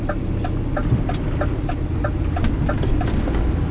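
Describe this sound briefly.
Lorry's diesel engine running steadily, heard from inside the cab.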